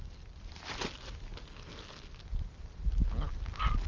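Plastic bags of fish bait rustling and crinkling as they are handled, with a low rumble that is loudest in the last second.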